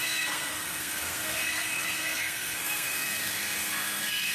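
Baker band saw, driven by a large electric motor, running and sawing wood: a steady, loud mechanical rush with brief high-pitched tones coming and going.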